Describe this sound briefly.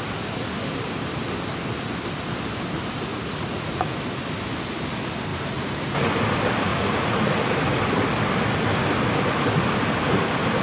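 Steady running water of a stream.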